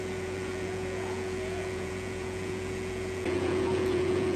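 Steady machinery hum with one strong constant tone, stepping up in level about three and a half seconds in.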